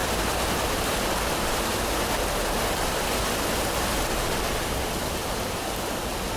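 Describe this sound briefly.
Heavy rain falling steadily, with low rolling thunder.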